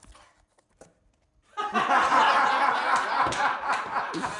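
A quiet pause with a faint click, then about two seconds in a small group of people breaks out laughing, continuing loudly.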